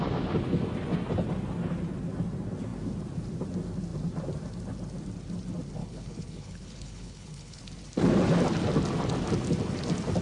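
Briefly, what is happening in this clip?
Thunderstorm.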